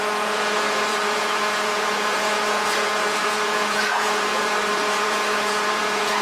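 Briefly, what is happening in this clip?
A steady electric hum with several even tones.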